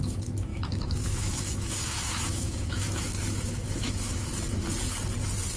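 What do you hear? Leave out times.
Eating sounds close to the microphone: irregular chewing and crunching of fried chicken and rice eaten by hand, with crinkling from a plastic food glove and paper wrapping.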